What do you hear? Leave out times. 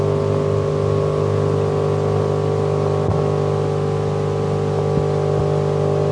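Philips Saeco Xelsis bean-to-cup coffee machine running with a steady hum while it brews coffee into the milk.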